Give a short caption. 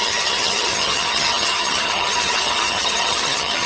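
Sawmill band saw running steadily, an even machine noise with a few held tones that does not change in level.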